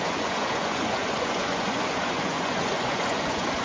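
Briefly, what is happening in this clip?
Shallow river rippling over a cobble and gravel bed: a steady rush of running water.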